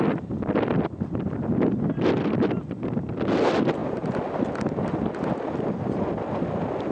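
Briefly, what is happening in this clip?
Gusty wind buffeting the microphone in uneven surges, with scattered short knocks.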